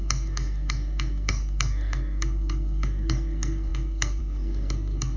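Plastic Dresden modelling tool pressing texture marks into sugar paste, giving a run of faint, quick clicks, about three or four a second.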